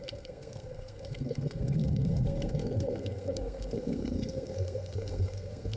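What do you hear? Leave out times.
Scuba regulator exhalations heard underwater.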